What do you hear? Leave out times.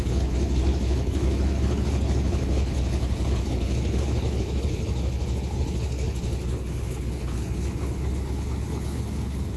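LS V8-swapped Chevrolet OBS pickup's engine running steadily at idle, loud and low.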